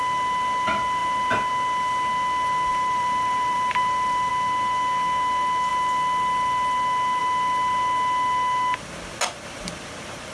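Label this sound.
test tone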